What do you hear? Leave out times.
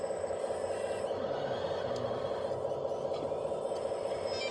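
Hydraulic pump of a 1/14 scale RC tracked skid-steer loader running continuously with a steady hum of constant pitch while the loader raises and tips its bucket.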